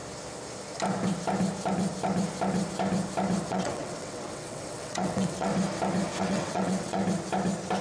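Strippit Custom 18/30 hydraulic punch press nibbling, its ram striking about four times half a second in two runs of about three seconds each, with a short pause between. A steady hum continues between the runs and after they stop near the end.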